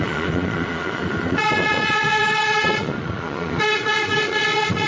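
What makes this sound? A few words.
vehicle horn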